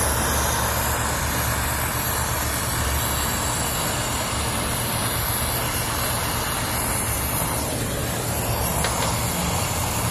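Brazing torch flame burning steadily while copper refrigeration joints are heated: a continuous hiss with a low rumble underneath.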